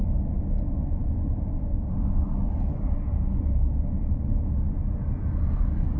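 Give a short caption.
Steady low engine and road rumble heard from inside a moving vehicle.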